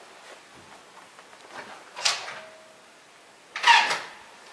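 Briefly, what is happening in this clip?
Handling and movement noises in an empty room.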